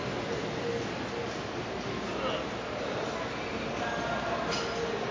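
Indistinct background chatter of shoppers in a large store, steady throughout, with a short sharp click near the end.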